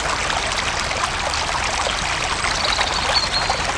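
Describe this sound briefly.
Shallow river rushing steadily over rocks in small rapids.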